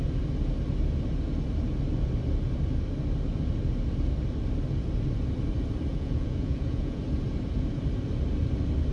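Steady low rumble of tyres on the road and the engine of a Mercedes-Benz car cruising, heard from inside the cabin.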